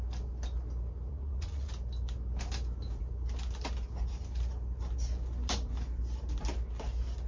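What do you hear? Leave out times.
Irregular light taps and clicks of hands pressing a glass pane against a garage door panel as it is set into adhesive.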